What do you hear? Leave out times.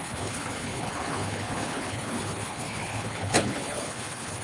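Omelette frying in oil in a non-stick pan, a faint steady sizzle.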